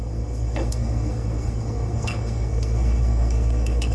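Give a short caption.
A few faint, light clicks of a metal measuring spoon against a glass jar while dry yeast is scooped, over a steady low hum.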